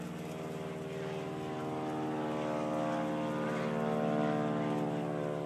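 A steady engine drone, growing somewhat louder towards the middle.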